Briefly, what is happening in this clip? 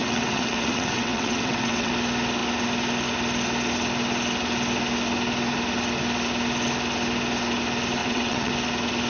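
16mm film projector running: a steady motor hum and rapid mechanical whir that doesn't change.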